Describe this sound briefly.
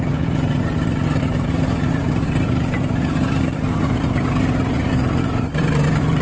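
Engine of a bagang lift-net fishing boat running steadily with a low, even drone.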